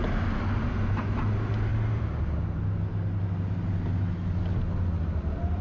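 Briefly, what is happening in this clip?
Road traffic noise.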